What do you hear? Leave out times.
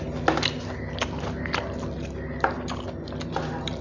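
A person eating rice and dal by hand: close, wet chewing with irregular mouth clicks, and fingers mixing rice on a steel plate. A steady low hum runs underneath.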